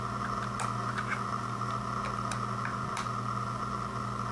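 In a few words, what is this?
computer mouse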